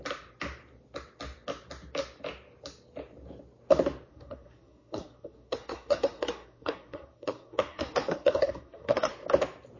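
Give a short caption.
Silicone pop-it fidget toy bubbles being pushed through with the fingertips in quick succession.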